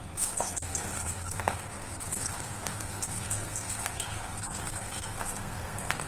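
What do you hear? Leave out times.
Potato and black chickpea tikkis sizzling and crackling in hot oil during shallow frying.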